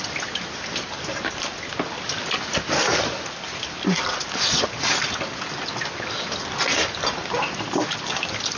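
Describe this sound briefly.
Someone eating with their fingers from a metal plate: irregular wet chewing and smacking noises with small scattered clicks.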